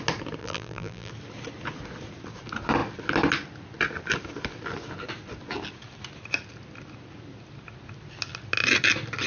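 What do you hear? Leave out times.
Small hard-plastic parts of an action figure clicking and rubbing as they are handled and fitted together.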